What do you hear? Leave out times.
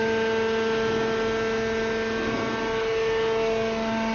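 Hydraulic baler's power unit, an electric motor driving the hydraulic pump, running with a loud, steady hum made of several held tones.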